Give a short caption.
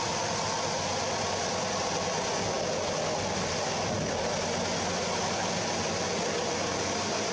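Steady running noise of an EP07P electric locomotive moving along the line, heard from inside its cab.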